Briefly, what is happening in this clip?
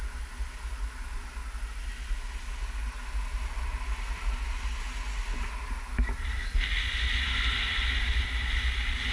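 Wind buffeting the camera microphone during a tandem paraglider flight, a steady low rumble.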